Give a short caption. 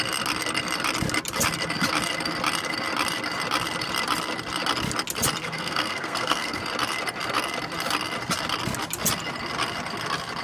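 Horizontal Armstrong Quam hit-and-miss gas engine running.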